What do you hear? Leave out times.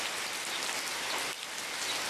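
Steady rain falling, an even hiss of many drops.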